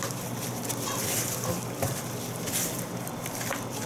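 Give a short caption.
Gloved hands working an egg-coated whole fish in flour on a plate: soft rustling and handling with scattered light knocks on the plate, over a steady background hum.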